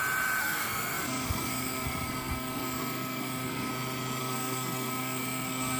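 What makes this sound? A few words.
electric motor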